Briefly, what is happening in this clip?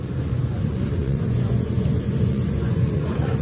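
Sliced steak, onions and green peppers sizzling on a flat-top griddle over a steady kitchen hum.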